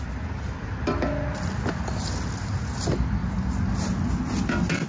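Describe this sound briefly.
Aluminum scoop shovel scraping and knocking in a plastic wheelbarrow tub while shoveling spent pine-shaving chicken litter, with scattered metallic clinks.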